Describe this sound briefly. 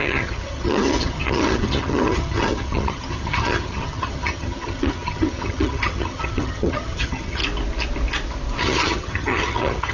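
Close-miked eating: biting and chewing sauce-covered fried meat, a quick irregular run of wet mouth smacks and clicks.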